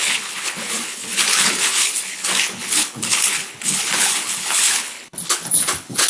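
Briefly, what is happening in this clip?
Loose sheets of paper rustling and crinkling as they are handled, in quick, irregular strokes.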